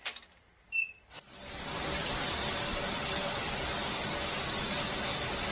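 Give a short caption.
Shower spray hissing steadily as water pours down over a person in a bathtub shower.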